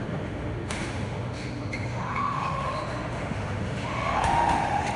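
Badminton rally: rackets strike the shuttlecock with sharp hits about a second in, again at about two seconds and a few more near the end. Between the hits, shoes give drawn-out squeaks on the court mat.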